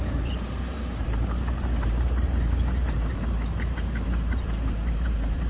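Heavy diesel engine of earthmoving machinery running steadily with a deep low rumble, with scattered short metallic clanks and clicks over it.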